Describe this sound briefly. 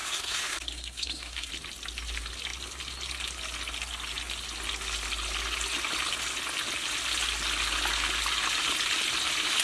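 Snakehead fish pieces deep-frying in hot oil in a wok.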